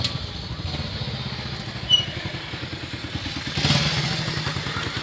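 Small motorcycle engine running at low speed, its level rising about three and a half seconds in as it picks up. A brief high squeak sounds about two seconds in.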